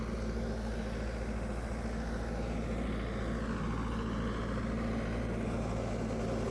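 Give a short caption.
Steady rumble of road traffic and construction machinery, with a constant low hum running underneath.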